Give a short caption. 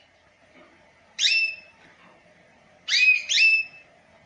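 Black-headed canary (Serinus alario) singing.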